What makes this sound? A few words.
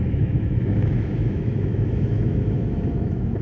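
car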